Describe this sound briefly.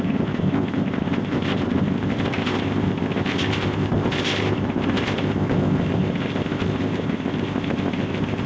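A 1989 Jeep Grand Wagoneer's carbureted AMC 360 V8 idles steadily with its valve covers off.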